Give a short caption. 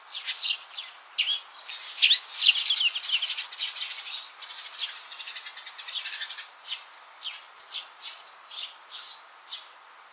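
Small birds chirping: many short, sharp, high calls in quick succession, with busier stretches of rapid chirping.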